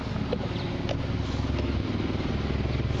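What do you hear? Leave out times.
An engine running steadily at constant speed, a low even hum.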